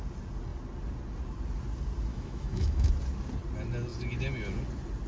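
Steady low engine and road rumble of a car heard from inside its cabin while driving, swelling louder for a moment about two and a half seconds in.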